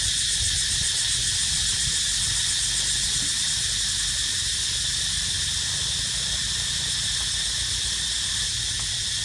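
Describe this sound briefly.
Cicadas singing in a loud, steady, high-pitched chorus with a fast pulsing texture.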